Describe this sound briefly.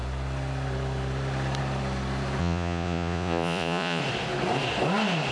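2014 Honda CBR600RR's inline-four engine just started and idling steadily.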